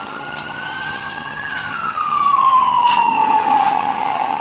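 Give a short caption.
Emergency vehicle siren wailing: one slow rise in pitch.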